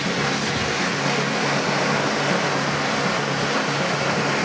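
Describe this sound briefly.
Pet grooming dryer blowing a steady stream of air over a Samoyed's wet coat after its bath: a constant rushing hiss with a low motor hum underneath.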